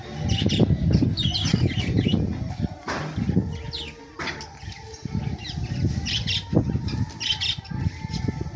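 Domestic pigeons flapping their wings in repeated fluttering bursts as they take off and land, with short high bird chirps over the top.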